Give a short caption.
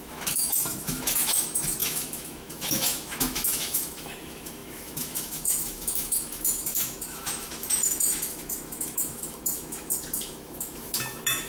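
Metal forks clinking and scraping on plates as two people eat, with scattered sharp clicks.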